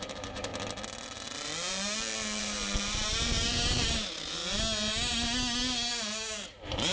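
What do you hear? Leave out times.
Small model engines of a radio-controlled pulling tractor, first ticking over fast at idle.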